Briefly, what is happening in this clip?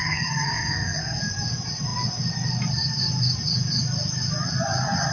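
Roosters crowing faintly, again and again, over a steady pulsing trill of insects.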